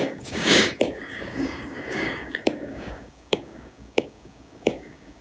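Computer mouse clicking: about seven single sharp clicks at uneven intervals, roughly one a second.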